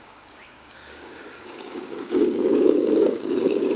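Small plastic skateboard's wheels rolling over asphalt: a rough rumble that builds from about a second in and is loudest over the last two seconds.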